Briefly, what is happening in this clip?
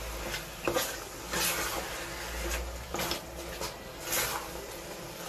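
Wooden spatula stirring a thick tomato and pepper stew base in a metal pot: irregular wet scraping strokes, with a few knocks against the pot.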